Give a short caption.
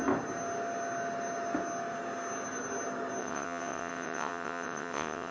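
Vacuum cleaner running steadily, a constant rushing motor noise with a steady hum in it. A few light knocks sound over it.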